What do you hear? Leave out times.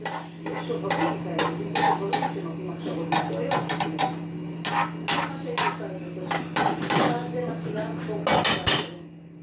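Tomato sauce and eggs sizzling in a frying pan while a metal spoon scrapes and taps against the pan many times.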